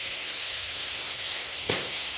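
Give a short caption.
Aerosol can of oven cleaner spraying onto a greasy engine to degrease it. It gives one long steady hiss for more than half the time.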